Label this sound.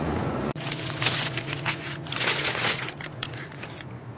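paper bag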